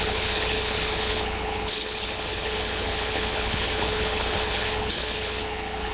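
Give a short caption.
Top-cup LVLP spray gun hissing as compressed air atomises gold paint onto a motorcycle frame. The hiss runs in long passes.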